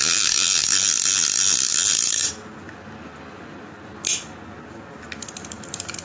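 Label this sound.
fishing reel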